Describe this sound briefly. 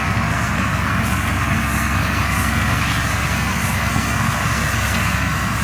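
Farm tractor engine running steadily as it pulls a grain wagon.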